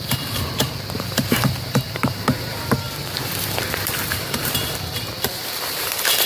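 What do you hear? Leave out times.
Scattered dry snaps and crackles of twigs and branches being grabbed and pushed aside in dry brush, at irregular moments, over a faint steady buzz of flying insects.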